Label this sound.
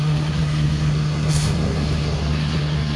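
diesel engine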